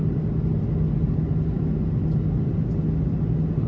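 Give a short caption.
Airbus A330-300 cabin noise from a seat over the wing: the Rolls-Royce Trent 700 turbofans and rushing air making a steady low drone with a constant hum, heard from inside the cabin.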